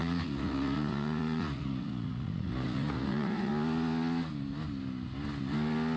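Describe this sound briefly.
Yamaha YZ250FX dirt bike's four-stroke single-cylinder engine under way, the throttle opened and closed over and over so the pitch keeps rising and falling.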